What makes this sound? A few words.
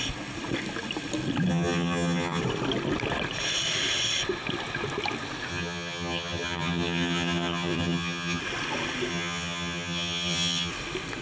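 underwater water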